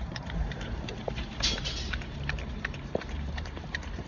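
A golden retriever licking whipped cream from a small paper cup: a run of quick, irregular licking clicks.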